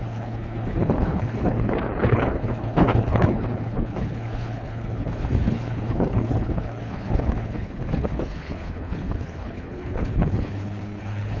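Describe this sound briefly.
Small aluminium boat's outboard motor running steadily while the hull slaps and splashes through choppy waves, with wind buffeting the microphone. Several louder splashing surges break over the engine hum.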